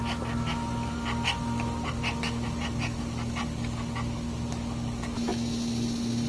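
A dog in labour panting in quick short breaths, about three or four a second, which stop a little over two and a half seconds in, over a steady low hum.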